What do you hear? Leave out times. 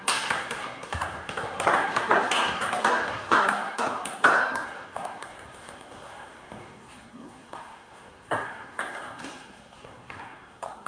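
Celluloid-type table tennis ball clicking in irregular sharp ticks: racket strokes and bounces on the table, with more bounces carrying from other tables in the hall.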